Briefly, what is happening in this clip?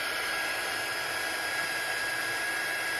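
Heat gun blowing steadily, a constant rush of air with a high whine, aimed at a phone's screen edge to soften the glue under the glass.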